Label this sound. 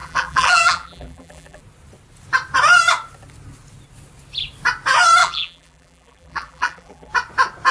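chicken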